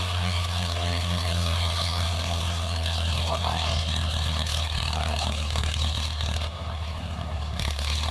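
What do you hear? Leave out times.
Diesel engines of a Kubota DC70 combine harvester and a small tracked rice-hauling tractor running steadily.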